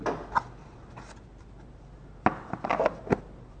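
Plastic air cleaner parts of a Honda GXV160 engine being handled and fitted together: two light knocks just after the start, then a quick run of clicks and knocks past the halfway mark as the cover is set down over the filter.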